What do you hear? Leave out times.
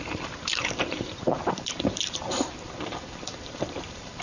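Close-miked eating.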